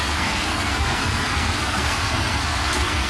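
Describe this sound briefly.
Water rushing from the open spillway gates of a large dam, a steady, unbroken noise with a deep rumble under it.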